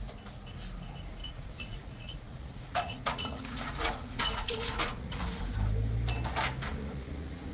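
Kitchenware being handled: a few sharp knocks and clinks of dishes or utensils, mostly in the second half, over a low steady rumble.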